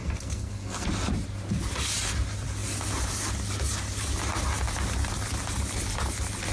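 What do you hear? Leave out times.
A cloth wiped by hand over a laptop lid: irregular rubbing and scuffing with occasional light knocks and clicks.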